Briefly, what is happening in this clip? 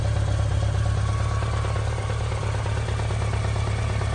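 BMW K1200RS (2002) water-cooled four-stroke inline-four idling steadily through its stock exhaust.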